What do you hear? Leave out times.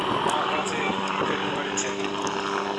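MD 500 light helicopter flying low and close, its rotor beating in fast pulses over the turbine.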